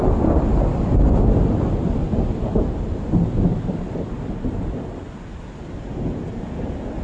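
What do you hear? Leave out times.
Thunder.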